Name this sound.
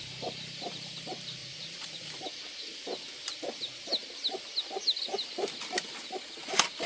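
chicken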